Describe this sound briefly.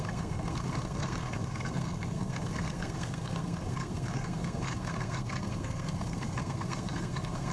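Steady cabin noise inside a Boeing 777-300ER in its climb: the low drone of the GE90 turbofans at climb thrust under the rush of air along the fuselage, heard at a window seat near the wing.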